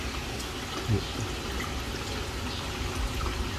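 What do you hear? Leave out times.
Pool water trickling and lapping gently over a low steady hum.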